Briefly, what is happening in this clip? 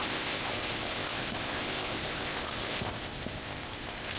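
Steady rain falling, with many single drops ticking out of the hiss.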